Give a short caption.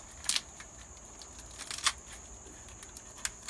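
Scattered dry clicks and crackles, a dozen or so at irregular spacing, over a steady high-pitched insect drone.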